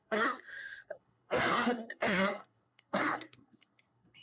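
A man coughing and clearing his throat, with about four loud coughs over the first three and a half seconds. Near the end come faint ticks of a marker writing on a board.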